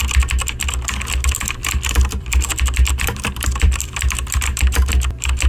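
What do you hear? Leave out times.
Rapid computer-keyboard typing clicks over a low steady hum, used as the sound of on-screen text being typed out.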